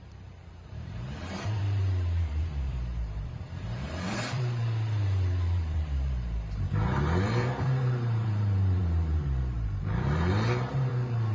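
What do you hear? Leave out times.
Mercedes W205 C-Class engine revved in short blips through an aftermarket cat-back exhaust with valvetronic valves.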